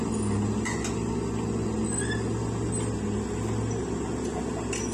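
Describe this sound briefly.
Komatsu PC130F crawler excavator's diesel engine running under load as the machine climbs onto a low-bed trailer, its note stepping up and down as the hydraulics work. Sharp knocks come now and then as the steel tracks and undercarriage bump onto the trailer.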